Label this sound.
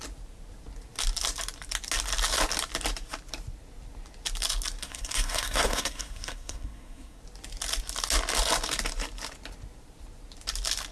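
foil wrapper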